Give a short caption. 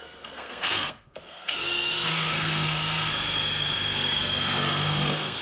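Power drill running a 1 5/8-inch hole saw, cutting the pipe hole through a panel about 5 mm thick.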